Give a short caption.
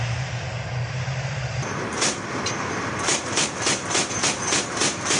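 An upgraded T-90 tank's V-12 diesel engine running with a steady low drone.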